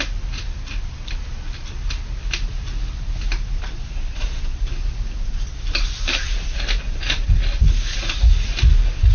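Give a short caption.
Dull low thumps through a floor or ceiling.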